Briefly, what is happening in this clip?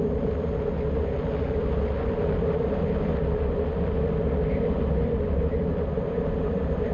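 Steady, loud wind rushing over an action camera's microphone on a fast bicycle descent at about 55 km/h, with a constant hum running through it.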